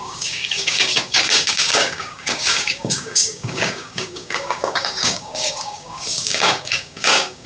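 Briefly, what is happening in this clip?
Tarot cards being handled on a table.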